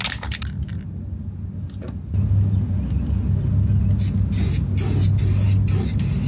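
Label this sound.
spray can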